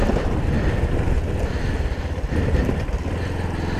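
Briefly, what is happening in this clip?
Motorcycle engine running steadily as the bike is ridden, under a steady rush of noise.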